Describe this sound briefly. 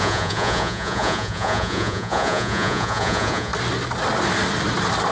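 Ice cubes poured from a cooler into a plastic drum of water, a steady rush of clattering ice full of small clicks and splashes.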